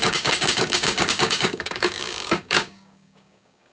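Vintage manual typewriter typing: a fast run of sharp key strikes, about eight a second, for about two seconds, then a few slower strikes and a last clack nearly three seconds in.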